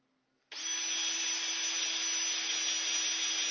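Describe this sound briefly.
Cordless drill boring a pilot hole through plywood.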